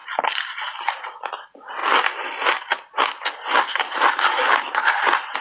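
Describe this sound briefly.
Refrozen ice dusted with matcha and milk powder being bitten and chewed: dense, rapid crunching.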